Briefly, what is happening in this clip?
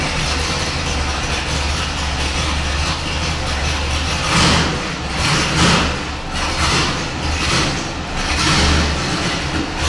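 532-cubic-inch big-block V8 in a lifted Ford mud truck running cold.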